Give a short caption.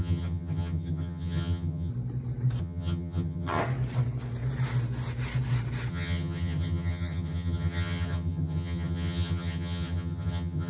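A rag rubbing black finishing wax into a painted wooden tray, a steady scrubbing sound over a low hum.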